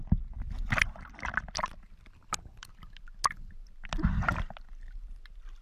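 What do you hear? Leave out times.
Water heard through a submerged camera.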